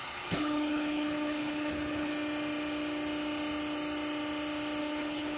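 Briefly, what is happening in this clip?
Hydraulic power unit of a vertical clothes baler running with a steady hum.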